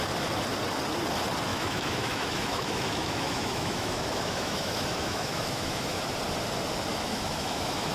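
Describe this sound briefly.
Mountain stream rushing over rocks in white-water rapids: a steady wash of water noise.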